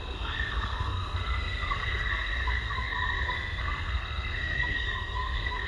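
Insects buzzing in a steady chorus, high-pitched and swelling slightly, over a low rumble.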